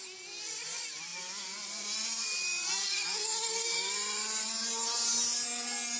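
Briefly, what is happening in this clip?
Small two-stroke engines of radio-controlled race cars running hard.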